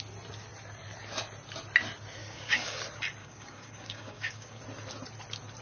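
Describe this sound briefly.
People eating cow-leg nihari by hand: scattered short slurps, sucks and chewing sounds from gnawing the cow-trotter bones, over a steady low hum.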